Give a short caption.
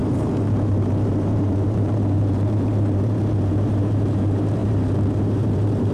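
Bombardier Q400 (Dash 8-400) cabin noise during takeoff climb: the Pratt & Whitney PW150A turboprops and six-blade propellers drone steadily at climb power. The drone is a strong, even low hum with a few higher tones above it, heard from inside the cabin.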